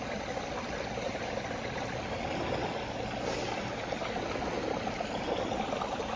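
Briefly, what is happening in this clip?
Small woodland stream running steadily over its bed, a continuous trickling water sound.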